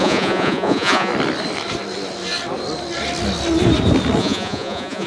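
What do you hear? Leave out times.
Electric 3D RC helicopter flying, a steady high whine from its motor and rotor heard over voices of onlookers.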